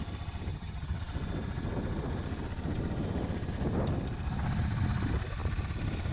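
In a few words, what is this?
motorcycle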